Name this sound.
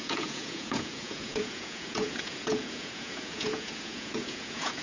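scraping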